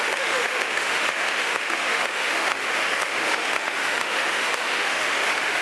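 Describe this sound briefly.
A large crowd applauding, many hands clapping steadily and without a break.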